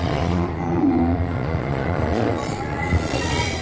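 Roller coaster train running along its track, with a steady rumble of wheels on rail.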